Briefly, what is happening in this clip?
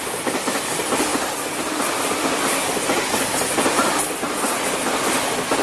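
E351 series limited-express electric train passing at speed, its wheels clattering rhythmically over the rail joints.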